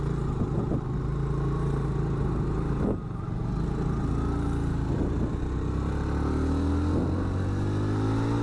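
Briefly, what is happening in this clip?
Motorcycle engine running steadily under way.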